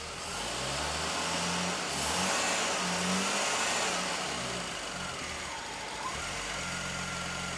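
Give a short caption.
Ford 200 inline-six with Holley Sniper fuel injection running.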